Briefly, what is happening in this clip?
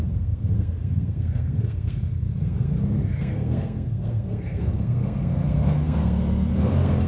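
Side-by-side UTV engine revving up and down over and over as the vehicle crawls up a steep, rocky trail under load.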